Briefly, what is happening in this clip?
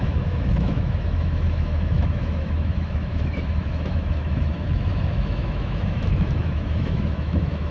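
2005 Blue Bird Vision school bus's diesel engine running as the bus drives, heard from the driver's seat.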